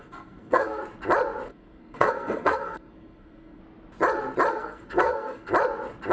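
A dog barking repeatedly: two pairs of loud barks, a pause of about a second, then a run of about five barks.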